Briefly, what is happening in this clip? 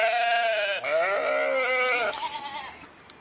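Sheep bleating.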